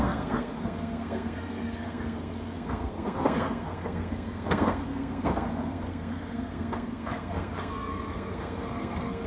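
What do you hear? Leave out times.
John Deere tracked excavator's diesel engine running steadily under load while it works into the trees. Irregular knocks and cracks of breaking wood and clanking steel come and go over the engine.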